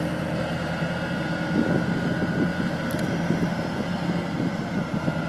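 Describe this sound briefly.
Heavy diesel engine of a rubber-tracked tractor pulling two tandem earth scrapers.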